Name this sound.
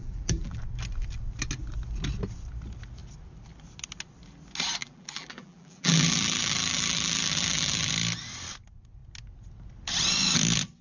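impact driver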